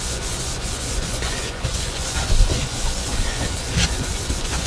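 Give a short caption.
A folded paper towel rubbed by hand over the magnetic sheet on a 3D-printer build plate.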